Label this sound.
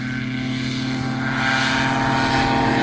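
light aircraft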